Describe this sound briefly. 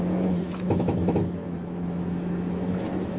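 Hyundai Kona N's turbocharged 2.0-litre four-cylinder under hard acceleration, heard from inside the cabin. The engine note climbs with the revs and drops back sharply at each gear change, several times over, with a few short sharp knocks around some of the shifts.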